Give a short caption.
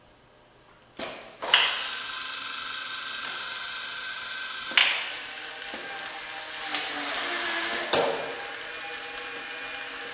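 Bench-scale automated bottle-filling and capping machine running: sharp clicks as its pneumatic stoppers and actuators switch, over a steady motor hum from the conveyor and cap-tightening head.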